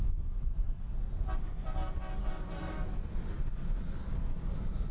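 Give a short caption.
Air Tractor turboprop crop duster's engine and propeller running as it taxis toward the microphone, mixed with gusty wind rumble on the microphone.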